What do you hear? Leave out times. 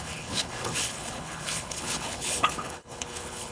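Wrench and tie rod scraping and clicking as the stock inner tie rod of a Ford Raptor is turned off the steering rack.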